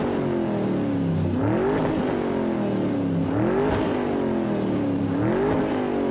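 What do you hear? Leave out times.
Car engine revving in repeated throttle blips.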